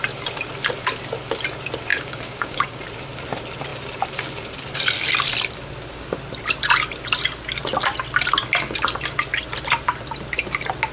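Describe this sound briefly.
Chicken stock being poured cup by cup into a pot of diced potatoes and vegetables: liquid splashing and dripping.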